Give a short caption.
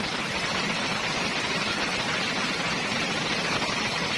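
Steady rain falling on trees and rooftops, an even hiss that holds the same level throughout.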